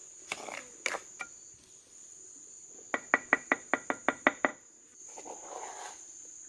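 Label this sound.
trowel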